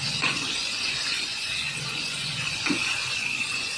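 Flour-coated chicken pieces deep-frying in plenty of hot oil, a steady sizzle, with metal tongs clicking against the pan twice, once near the start and once about three seconds in, as the pieces are turned.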